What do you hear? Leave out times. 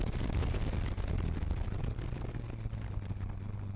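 Off-road race car's engine heard from inside the cockpit, its pitch falling and climbing with the throttle and gear changes, over the steady rattle and rumble of the car on a dirt track.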